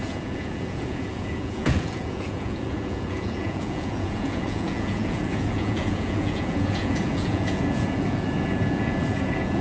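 Metal shopping trolley loaded with a plastic crate rolling and rattling over a tiled floor, with one sharp knock about one and a half seconds in.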